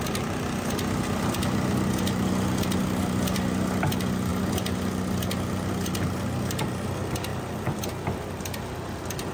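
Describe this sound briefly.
GY-2 automatic paper counting machine running: a steady hiss and hum from its vacuum system, with light clicks every so often.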